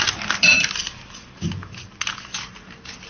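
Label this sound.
spoon and bowl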